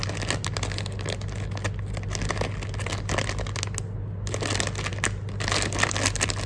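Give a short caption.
Clear plastic bag crinkling in irregular bursts as it is handled, over a steady low hum.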